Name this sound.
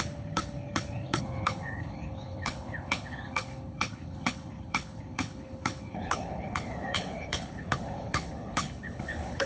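mallet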